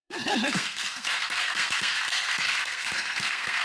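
Audience applauding, starting suddenly a moment in, with a voice briefly whooping at the start.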